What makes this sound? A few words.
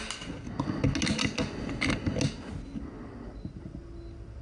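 rifle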